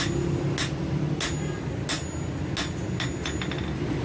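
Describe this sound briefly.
Hand hammer striking a steel knife blade, forged from an old file, on a steel block anvil.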